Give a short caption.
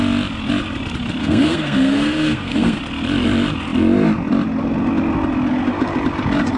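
Dirt bike engine being ridden hard, revving up and down continuously.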